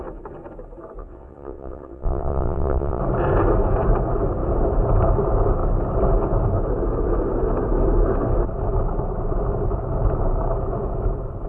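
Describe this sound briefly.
Wind buffeting the camera microphone, a rumbling rush that swells and fades with the gusts.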